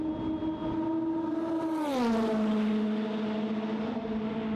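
Turbocharged race car passing at speed: its engine note holds steady as it approaches, then drops in pitch as it goes by about two seconds in, loudest at that moment.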